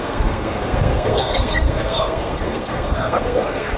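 Sounds of a small-sided football game on a hard court: players calling out, the ball thudding off feet a couple of times, and short high squeaks of shoes on the court surface.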